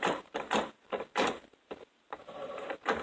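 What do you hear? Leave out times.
Plastic clicking and rattling from a Lego chain and G-scale model train cars being handled and hooked together: a string of sharp clicks and knocks at irregular intervals.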